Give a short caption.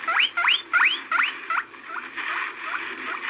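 Recorded rabbit sounds playing back.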